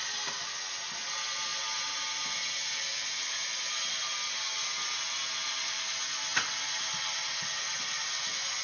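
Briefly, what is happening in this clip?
Electric drive motors and gearboxes of an RC-converted Bruder CAT D11 toy bulldozer running as it drives on its tracks and pushes sand.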